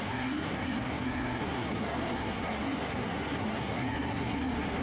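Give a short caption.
Katolight 60 kW standby diesel generator set running steadily, its John Deere five-cylinder diesel engine humming at a constant speed inside its sound-suppressing enclosure.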